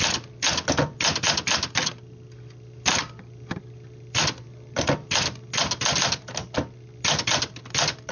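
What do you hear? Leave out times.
Olympia SM9 portable manual typewriter being typed on.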